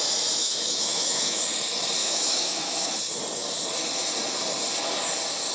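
Brazing torch flame hissing steadily as it heats a cast iron part for brazing.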